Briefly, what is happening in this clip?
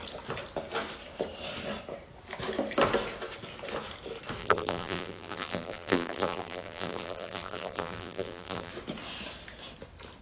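Dog eating wet food from a bowl: irregular clicks, clinks and scrapes of the bowl as it eats.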